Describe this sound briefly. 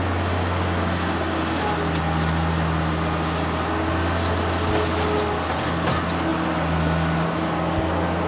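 1995 Gehl 5625SX skid steer loader's engine running as the machine drives and works.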